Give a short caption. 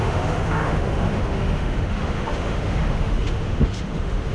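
Water and air rushing over a GoPro sliding down an enclosed tube water slide, a loud steady rumble of water and wind on the microphone.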